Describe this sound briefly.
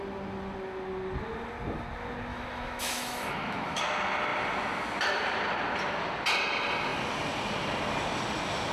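Engine assembly line machinery noise: a few short, loud hissing bursts early on.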